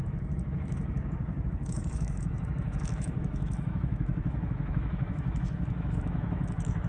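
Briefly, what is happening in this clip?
Wind buffeting the microphone: a steady, flickering low rumble, with a few faint ticks and rattles over it.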